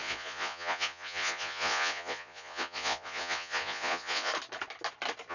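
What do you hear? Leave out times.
Stiff plastic action-figure packaging being worked open by hand: a dense run of crinkling, clicking and crackling with no pause.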